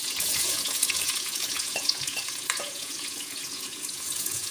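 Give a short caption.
Sliced onions sizzling as they fry in hot oil in a pot.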